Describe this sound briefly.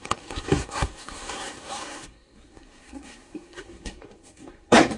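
Cardboard case and shrink-wrapped hobby boxes being handled on a table: scattered scrapes, rustles and light knocks.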